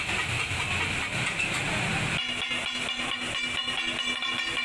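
Chopped meat sizzling on a large hot iron tawa griddle, a steady hiss of steam after liquid is poured on. About two and a half seconds in it changes suddenly to rapid rhythmic clanging of flat steel spatula blades chopping on the griddle, the taka-tak beat, each strike ringing briefly.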